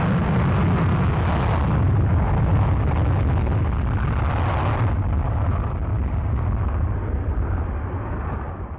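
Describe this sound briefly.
Twin Pratt & Whitney F100 turbofans of F-15 fighters in full afterburner on take-off: loud, steady jet noise that fades somewhat as the first jet climbs away.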